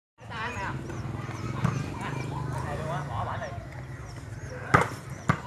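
Voices of volleyball players and onlookers calling and chattering, then two sharp smacks of a volleyball being struck, about half a second apart near the end. The first smack is the loudest sound.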